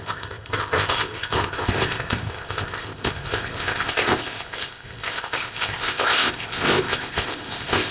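Packaging crinkling and rustling in irregular bursts as stickers are handled and taken out, with one sharper crinkle near the end.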